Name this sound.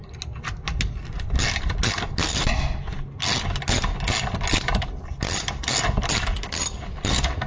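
ratchet wrench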